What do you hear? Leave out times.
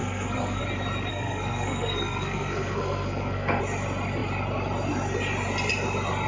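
Steady electric machinery hum of a workshop, with a few faint metallic clicks as the jaws of a lathe's four-jaw chuck are set with a chuck key.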